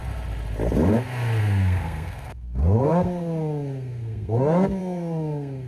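VW 2.0 ABA eight-valve four-cylinder on twin Weber DCOE carburetors, idling and free-revved three times in short throttle blips, each rev climbing quickly and falling back to idle. The sound comes through a 2.25-inch header-back exhaust with two resonators and a Borla muffler.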